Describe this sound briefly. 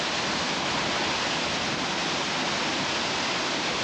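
Hurricane wind and heavy, wind-driven rain making a steady, even roar.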